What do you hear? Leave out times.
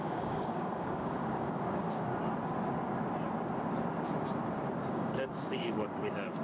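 Steady cabin noise of a Boeing 777-300ER airliner in flight: an even rush of airflow and engine noise with no change in level.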